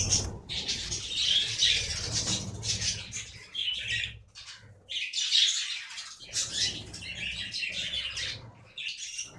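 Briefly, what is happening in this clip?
A flock of budgerigars chattering and chirping busily, with short pauses, and wings flapping now and then.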